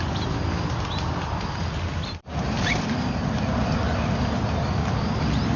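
Steady low background rumble with a few faint, short high bird chirps now and then. The sound cuts out completely for a moment about two seconds in.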